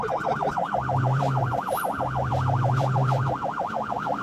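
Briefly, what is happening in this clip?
Ambulance siren heard from inside the cab while responding to a call: one slow wail sweeping up and down.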